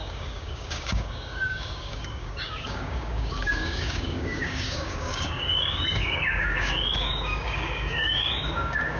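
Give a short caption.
Birds chirping over and over.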